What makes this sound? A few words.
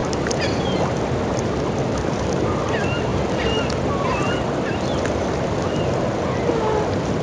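bird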